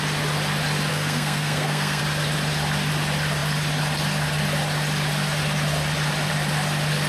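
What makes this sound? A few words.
water pump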